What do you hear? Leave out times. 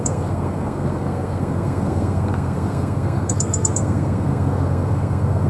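Steady low drone of a passing K130 Braunschweig-class corvette's machinery across the water, with a few short, high chirps scattered over it, some in quick runs of three or four.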